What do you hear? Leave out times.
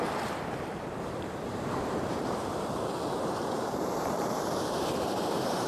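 Ocean surf breaking and washing up the sand at the shoreline, with wind on the microphone.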